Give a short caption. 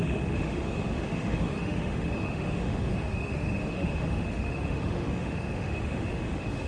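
A train rumbling through a station.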